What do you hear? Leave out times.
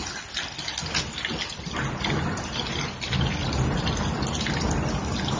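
Rain falling steadily, with scattered drips and trickling water.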